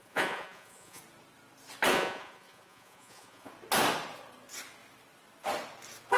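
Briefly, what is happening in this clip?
1999 Chevrolet Tahoe's power door locks clunking again and again as they are cycled, with two short horn chirps, the lock confirmation from the keyless remote. The locks now work, the worn-out rear door lock actuator having been replaced.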